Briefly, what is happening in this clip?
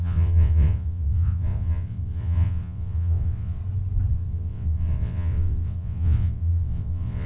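Low steady rumble of an HST train heard from inside a Mark 3 coach as it pulls out of a station and gets under way, the Class 43 power car's diesel engine under it, with scattered clicks and knocks from the wheels and coach body.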